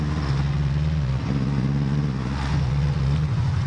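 Car engine and exhaust running loud and low at steady revs as the car drives off, with small changes in throttle along the way; it eases off just before the end.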